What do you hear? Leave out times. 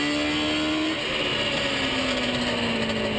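Baby grand race car's engine at racing speed, heard from inside the cockpit: the revs climb along each straight and drop back into each turn, several times over.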